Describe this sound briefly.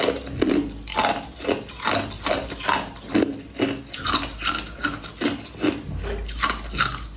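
Hard ice cubes crunched and chewed in the mouth, a dense run of crackling and clicking that never lets up, with ice cubes clinking against each other.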